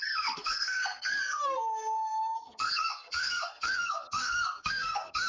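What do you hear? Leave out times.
Border Collie vocalising in excitement.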